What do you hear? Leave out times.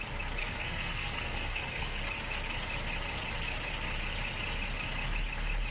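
Scania R-series 480 hp truck's six-cylinder diesel engine idling steadily at close range.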